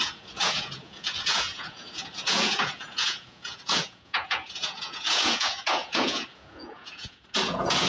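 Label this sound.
elephant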